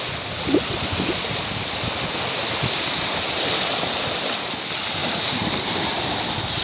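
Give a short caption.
Small sea waves washing onto a sandy shore in a steady wash.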